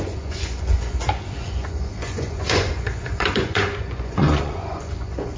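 Scattered knocks and clatters of kitchen work, the loudest cluster about two and a half to three and a half seconds in. Among them is a wire cooling rack being set down on a granite counter.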